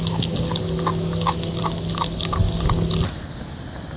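A dog chewing and tearing at a raw goat kid carcass: irregular clicks and crunches of teeth on meat and bone, over a steady low hum that stops about three seconds in.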